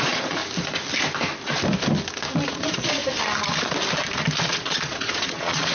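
Clear plastic wrap crinkling and crackling as it is peeled and pulled off a 3D printer's acrylic cover, in quick, irregular bursts.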